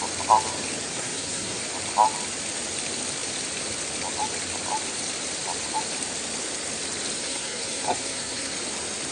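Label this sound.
frog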